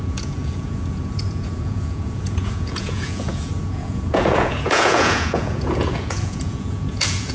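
Hex key working a screw into a metal e-bike skid plate: faint ticks and clicks, a louder scraping clatter about halfway through, and two sharp clicks near the end.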